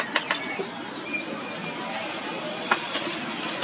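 Quick run of sharp scraping taps as a hand-held blade trims a mud brick, stopping about half a second in. Two single clicks later, as bricks are knocked together while being set down.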